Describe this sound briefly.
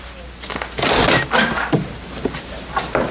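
A few knocks and thuds.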